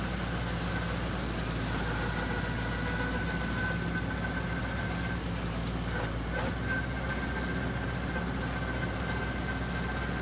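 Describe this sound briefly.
Holder compact tractor's diesel engine running steadily while mowing, with a thin steady high whine over the low engine hum.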